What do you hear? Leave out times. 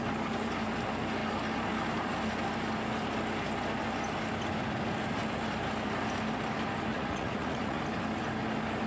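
Massey Ferguson tractor's diesel engine running steadily under load, driving a PTO chain trencher as it cuts through soil. The sound is a constant, even drone with no change in pace.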